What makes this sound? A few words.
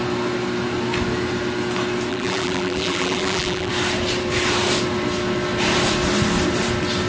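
appliance hum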